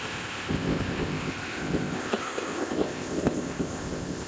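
Mini Cooper driving slowly past at low speed, engine and tyres, with wind rumbling on the microphone.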